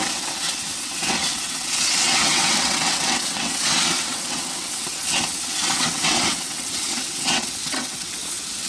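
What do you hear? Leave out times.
Pork chops and peppers sizzling on a gas grill, a steady hiss broken by frequent sharp spits and crackles, with louder swells now and then as dripping fat flares up into flame.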